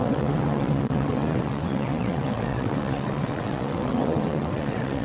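Steady low outdoor rumble of wind and water at the lakeshore, with faint short bird calls scattered through it.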